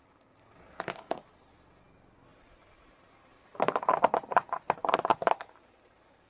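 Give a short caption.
A car tyre rolling over and crushing one small object after another: a run of separate cracks, crunches and snaps of breaking plastic.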